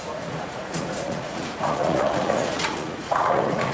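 Bowling alley din: balls rolling and pins clattering on the lanes, with several sharp knocks over a steady rumble.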